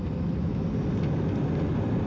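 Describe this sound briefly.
Airbus A320's twin turbofan engines heard from inside the cabin, spooling up for the takeoff roll.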